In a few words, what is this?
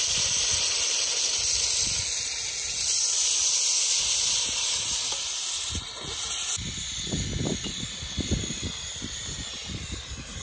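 gas burner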